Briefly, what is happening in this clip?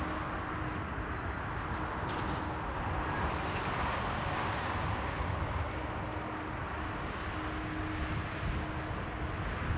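Boeing 787-9 jet engines running at low taxi thrust: a steady jet hum and rumble with a faint held whine.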